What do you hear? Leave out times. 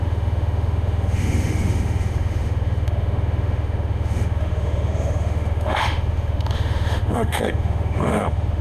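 Motorcycle engine idling steadily while the bike stands at the roadside.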